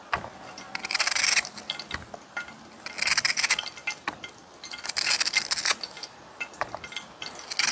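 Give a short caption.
A knife cutting up seasoning vegetables such as tomato and sweet pepper.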